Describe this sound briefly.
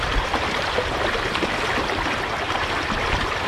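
Heavy rain falling: a steady hiss with scattered small drop hits.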